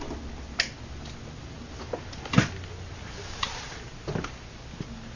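A few separate light clicks and knocks of small objects being handled, the loudest about two seconds in, over a low steady hum.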